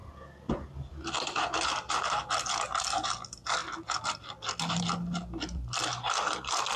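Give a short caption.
Plastic toy washing machine being worked by hand.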